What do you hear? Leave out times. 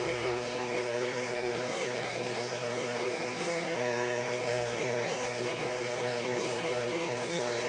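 Steady machine-like hum and hiss with several constant tones, like a running fan or air conditioner.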